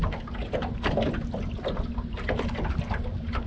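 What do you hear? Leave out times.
Small fishing boat on the water: wind buffeting the microphone and water knocking against the hull, over a steady low hum, with frequent short knocks and clicks.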